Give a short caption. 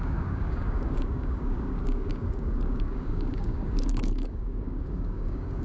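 Street traffic and road noise heard from a moving bicycle: a steady low rumble under a hiss of passing cars.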